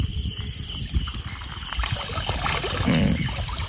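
Cast net being hauled up through canal water, the water sloshing around it, then running and splashing off the mesh as it lifts clear near the end. A low, uneven rumble underlies it.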